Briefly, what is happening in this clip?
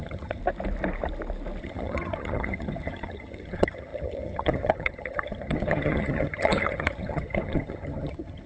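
Sea swell surging and churning inside a small sea cave, water splashing and sloshing hard right at the microphone, with many scattered knocks and bumps, as a capsized kayaker struggles in the water to hold and right his kayak.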